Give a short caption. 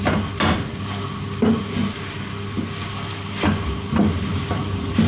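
Wooden spatula stirring and scraping food in a frying pan, with irregular sharp knocks against the pan, over a steady low hum.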